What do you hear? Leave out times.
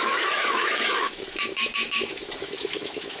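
Metal ladle scooping and clinking in a wok over a wood fire, with liquid pouring and splashing.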